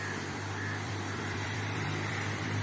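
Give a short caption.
Suzuki Alto hatchback driving through deep floodwater: a steady engine hum under the rush of water pushed aside by its wheels.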